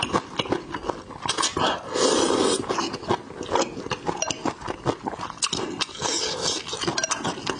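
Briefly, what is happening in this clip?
Close-miked eating of rice noodles in soup.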